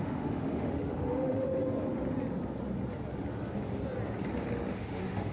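Steady street traffic at a busy city intersection, including a city bus driving through. The sound swells about one and a half seconds in.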